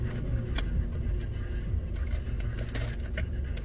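Car engine idling, heard from inside the cabin as a steady low hum, with a few short clicks and rustles from a paper food bag being handled.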